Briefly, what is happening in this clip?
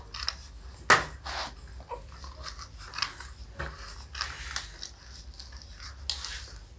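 Newborn pit bull puppies nursing at their mother: soft irregular smacking and rustling.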